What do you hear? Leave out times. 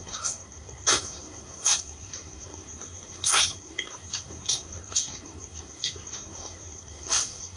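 Close-miked eating by hand of chicken liver and gizzard curry with rice.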